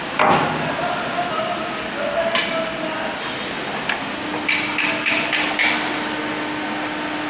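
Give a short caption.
Metal knocks and clinks as a cast-iron lathe steady rest is set down on the lathe bed and clamped.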